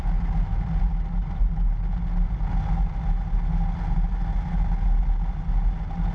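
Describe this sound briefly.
Toyota FJ Cruiser's 4.0-litre V6 running at a steady cruise on a snow-covered road, mixed with tyre and wind rumble on a camera mounted outside the vehicle. The sound is a loud, even low rumble with a steady mid-pitched drone and no sudden changes.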